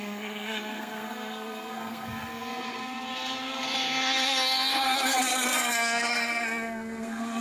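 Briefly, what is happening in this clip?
Radio-controlled racing boats running flat out in a race, their engines giving a steady high-pitched drone.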